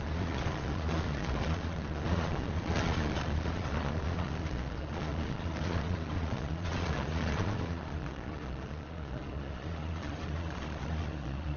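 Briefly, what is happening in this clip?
Inside a moving city transit bus: the engine and the road noise run steadily through the cabin, with frequent short knocks and rattles.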